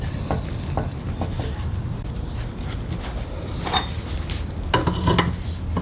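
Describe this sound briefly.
Small tools and parts clicking, scraping and clinking against the painted housing of a vintage airbrush compressor as it is worked on by hand.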